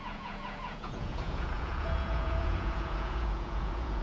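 New Holland CX combine harvester's diesel engine starting up and running, getting louder about two seconds in.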